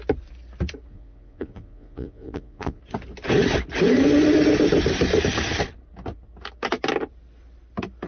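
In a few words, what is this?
cordless drill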